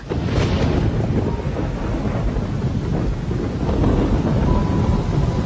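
Thunder and heavy rain, coming in suddenly just after the start and continuing loud and steady, with a deep rumble underneath.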